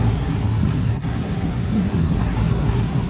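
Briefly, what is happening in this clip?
Off-road rock-crawler buggy's engine running steadily as the buggy crawls over rough dirt ruts.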